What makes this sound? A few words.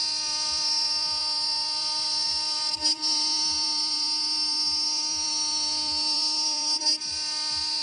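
CNC router spindle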